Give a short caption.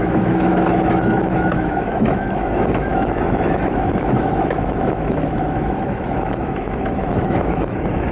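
A vehicle driving over a rough dirt track, heard from inside: steady engine and tyre noise with scattered sharp knocks and rattles.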